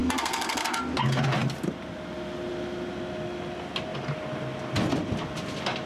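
Backhoe-mounted hydraulic breaker hammering rapidly into road pavement, stopping about a second in. After it a heavy-equipment engine runs steadily, with a few single knocks.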